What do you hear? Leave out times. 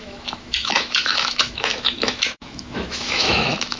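Close-miked biting and chewing of a chili-coated shrimp, with many sharp, irregular crunches and clicks as the shell is bitten.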